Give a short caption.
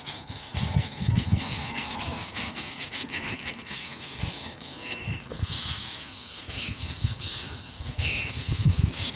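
Hand sanding a 2016 Toyota Camry's plastic headlight lens with a hand-held sanding disc: quick back-and-forth strokes make a continuous scratchy rasp.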